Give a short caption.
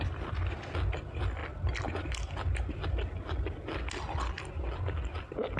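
Close-up chewing of deep-fried kimbap: many small crisp crunches and wet mouth sounds, over a low steady rumble.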